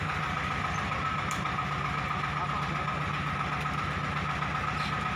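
Diesel engine of a homemade ledok dump truck idling steadily, with a quick, even chug.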